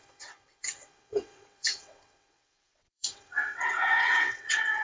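A rooster crowing in one long, drawn-out crow that starts about three seconds in. Before it come a few short, sharp smacking clicks of hand-eating and chewing, the loudest just under two seconds in.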